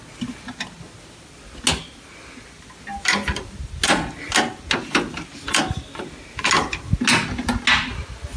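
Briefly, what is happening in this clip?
Scattered metallic clicks and clinks of a 1979 Ford 3600 tractor's hand controls and levers being worked by hand, with the engine not yet running, ahead of a cold start.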